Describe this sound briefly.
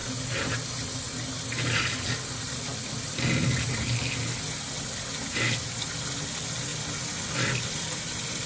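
Kitchen faucet running water steadily into the sink, growing slowly louder as it fills, while the freshly snaked drain is tested.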